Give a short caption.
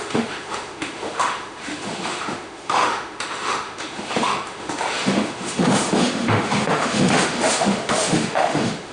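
Two Dobermans play-fighting, their noises coming in irregular bursts.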